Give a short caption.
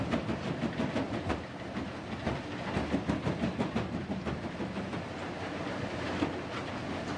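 Kue-Ken rock-crushing plant running: crusher, vibrating screen and conveyors in a loud, steady mechanical din with a constant low hum.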